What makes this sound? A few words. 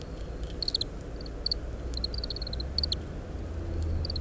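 greenfinch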